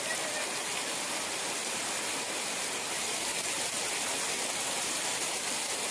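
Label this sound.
rain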